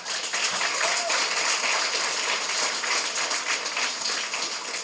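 Audience applauding, starting suddenly as the poem ends and tapering off near the end.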